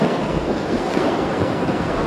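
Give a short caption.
Sea water washing and sloshing around shoreline rocks.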